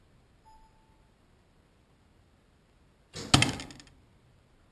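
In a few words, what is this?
bow and arrow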